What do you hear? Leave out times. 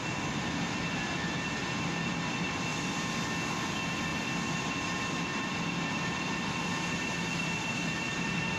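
Long Island Rail Road M7 electric train departing underground: a steady hum and hiss.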